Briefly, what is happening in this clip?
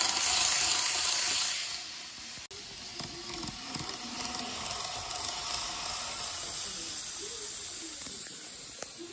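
N-gauge model train of the Tsubame running on plastic track: the whir of its small motor and the hiss of its wheels on the rails swell and fade several times as it passes close by. The sound changes abruptly at a few points.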